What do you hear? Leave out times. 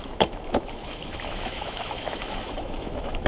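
Mountain bike riding along a dirt trail beside a flowing river: a steady rush of river water and tyre noise, broken by several sharp knocks and rattles of the bike over bumps.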